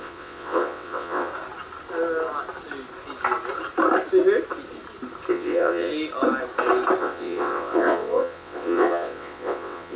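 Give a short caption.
People talking, the voices thin and muffled, played back from a VHS tape through a TV speaker.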